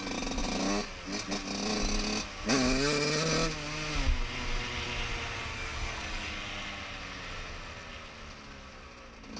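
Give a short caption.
Yamaha YZ125 single-cylinder two-stroke dirt bike engine under way, its pitch climbing and falling as it revs through the gears.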